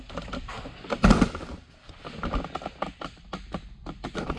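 Handheld camera being handled and set down: a thump about a second in, then a run of light clicks and knocks.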